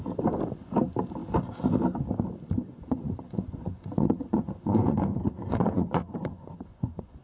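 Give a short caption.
Handling noise from a camera raised on a pole: irregular knocks and rattles as the pole is moved, with wind buffeting the microphone.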